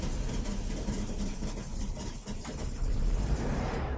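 A car engine running loudly and steadily with a deep, rough rumble.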